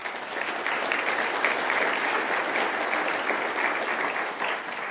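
Audience applauding: dense clapping that starts all at once and dies away near the end.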